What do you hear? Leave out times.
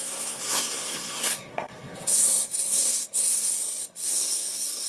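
Wood being cut and scraped by a tool on a lathe: a continuous rasping hiss, broken by many sudden short gaps.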